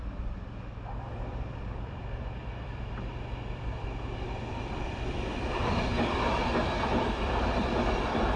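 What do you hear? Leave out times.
English Electric Class 55 Deltic diesel locomotive and its train passing at speed.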